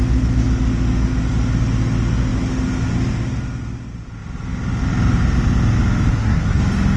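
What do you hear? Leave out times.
Steady low rumble of motor traffic engines.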